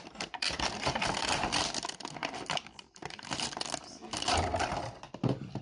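Clear plastic packaging bag crinkling as it is handled and pulled open, in quick crackles, loudest about a second in and again around four and a half seconds in.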